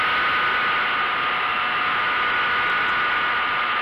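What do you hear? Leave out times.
A radio-controlled model airplane's motor and propeller running steadily at flight throttle, heard up close from a camera on the airframe: a high, steady whine over a rush of wind noise.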